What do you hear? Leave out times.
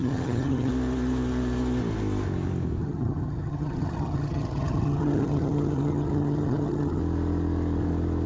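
2005 Honda TRX450R quad's single-cylinder four-stroke engine being ridden.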